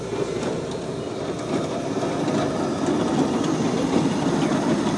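Onion leaf cutting machine running just after being switched on, making a steady mechanical noise that grows a little louder.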